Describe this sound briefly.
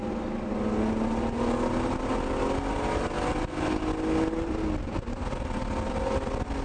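Turbocharged BMW M3's straight-six engine, heard from inside the cabin, working hard on track. The pitch climbs and drops with the gear changes.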